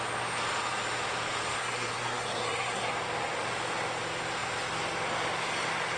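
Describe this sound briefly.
Case IH Quadtrac 540 tracked tractor's diesel engine running steadily under heavy load while it pulls a seven-shank ripper and a disc harrow through the soil.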